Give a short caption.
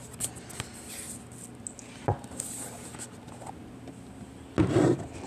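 Handling noise.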